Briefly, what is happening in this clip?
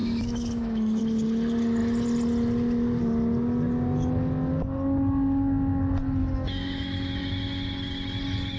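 Manual Ford EL Falcon's SOHC straight-six held at high revs through a long burnout, a steady engine note that jumps to a new pitch a few times, with the spinning rear tyres squealing over it.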